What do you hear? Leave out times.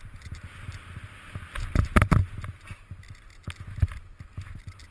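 Skis running through soft powder snow, a hiss broken by frequent knocks and thumps on the camera.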